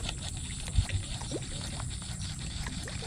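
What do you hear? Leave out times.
Shimano SLX baitcasting reel being cranked on a lure retrieve, with faint clicking from the reel over a low rumble.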